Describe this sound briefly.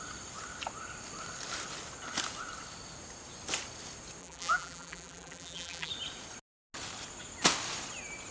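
A sickle slashing through wet grass.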